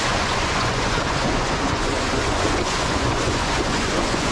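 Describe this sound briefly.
Steady rushing noise of wind and road on an outside-mounted camera microphone as an off-road vehicle drives a wet dirt trail, with water sloshing and splashing later on as it fords a muddy creek.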